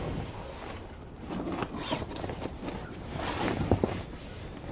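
Nylon carry bag and its straps being handled and unbuckled: irregular rustling with a few sharp clicks, busiest about three and a half seconds in.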